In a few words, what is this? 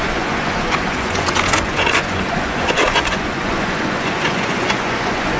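knife cutting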